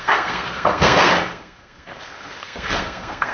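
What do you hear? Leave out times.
Cordless power tool run in repeated short bursts against metal at a brake caliper bracket.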